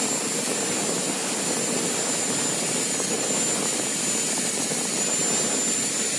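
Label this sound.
power drill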